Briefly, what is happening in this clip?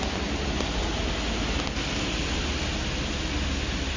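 Steady hiss of rain with a low bus engine rumble underneath.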